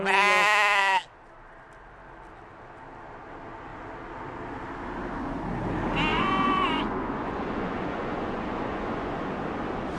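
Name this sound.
sheep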